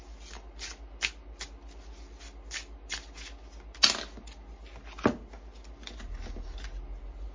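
A tarot deck shuffled by hand, the cards slipping and flicking against each other in a run of short clicks, with two sharper snaps about four and five seconds in.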